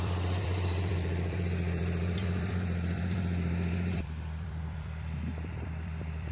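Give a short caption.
John Deere 8200 tractor's six-cylinder diesel engine running steadily under load while pulling a Horsch disc cultivator through the soil, with a dense rushing noise from the discs working the ground.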